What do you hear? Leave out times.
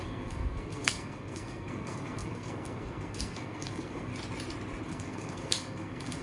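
Plastic layers of a mirror cube clicking as they are turned by hand: a stream of small clicks with a few sharper snaps.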